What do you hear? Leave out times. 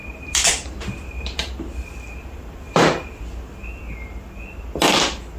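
Mahjong tiles clacking on a felt-covered table as players draw, arrange and discard them: sharp, irregular clicks.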